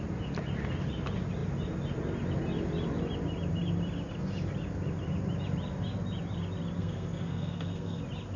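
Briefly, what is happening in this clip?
A steady chorus of high, rapidly pulsing chirps runs throughout.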